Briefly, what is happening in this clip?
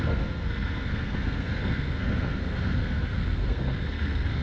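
Wind rushing over the microphone on a moving Honda NC750X motorcycle, with the bike's parallel-twin engine running steadily underneath.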